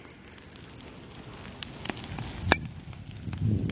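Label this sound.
bonfire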